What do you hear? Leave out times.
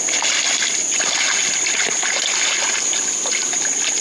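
Near quiet.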